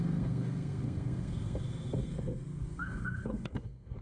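A vehicle engine running with a steady low hum. About three seconds in come two short high beeps, and then the engine sound falls away.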